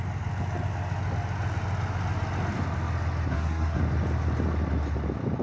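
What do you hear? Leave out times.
Diesel engine of the small locomotive X217 running steadily as the train moves.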